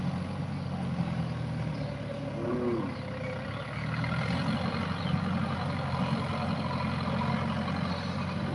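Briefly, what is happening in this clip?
Mahindra tractor's diesel engine working a field with a cultivator, heard at a distance as a steady low drone.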